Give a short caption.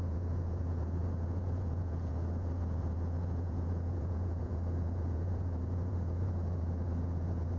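Helicopter in level flight heard from inside the cabin: a loud, steady deep drone of rotor and engine, with a thin high whine above it.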